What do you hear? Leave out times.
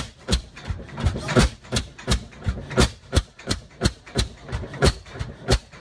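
50 hp Superior single-cylinder, horizontal sideshaft four-stroke gas engine with twin 7-foot flywheels, running slow with a steady train of sharp, regular beats.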